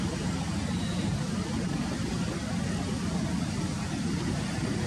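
Distant Airbus A350 jet engines (Rolls-Royce Trent XWB) running at taxi power, a steady low rumble.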